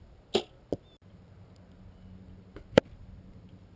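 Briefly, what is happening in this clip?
Compound bow shooting.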